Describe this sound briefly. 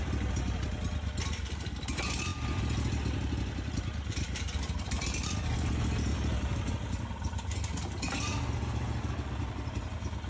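Small air-cooled twin-cylinder engine running on a test bench, its revs rising and falling as the throttle is worked by hand.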